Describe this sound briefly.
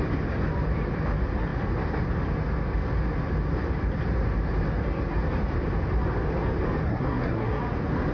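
Kobe Electric Railway commuter train running along the line, heard from inside the passenger car: a steady low noise of wheels on rails and the moving car.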